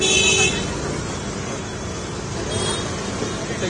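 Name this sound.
traffic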